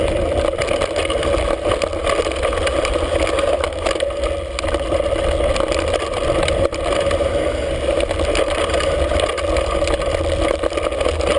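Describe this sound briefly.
Wind rushing over a handlebar-mounted camera's microphone as a mountain bike descends a dirt trail at speed, mixed with tyre noise and the rattle of the bike, with a few sharp knocks from bumps.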